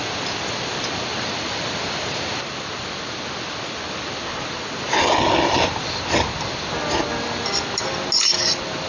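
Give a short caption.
Occasional light clinks and taps of metal camp cookware and utensils over a steady hiss.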